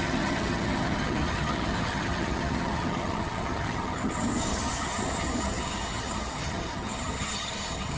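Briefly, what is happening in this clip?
Class 66 diesel locomotives running light in convoy, their two-stroke V12 engines droning steadily as they pass.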